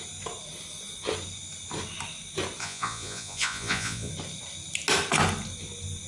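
Light crackles and clicks as a piece of crispy fried chicken is handled and sauce is squeezed onto it from a plastic squeeze bottle, with a short louder splutter about five seconds in.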